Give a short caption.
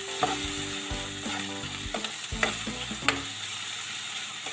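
Metal spatula scraping and clicking against a granite-coated wok while meatballs, sausage and egg are stir-fried, over a steady sizzle of hot oil. The clicks come irregularly with each stroke of the spatula.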